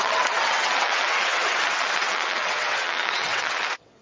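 Stadium tennis crowd applauding at the end of a rally, steady and loud, cut off abruptly about four seconds in.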